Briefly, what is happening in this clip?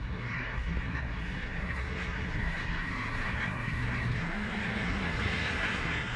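Air ambulance helicopter flying overhead.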